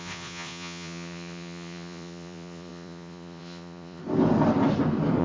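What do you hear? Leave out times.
Appalam (papad) frying in a little hot oil in an iron kadai, with faint sizzling and light clinks of the ladle, over a steady electrical-sounding hum.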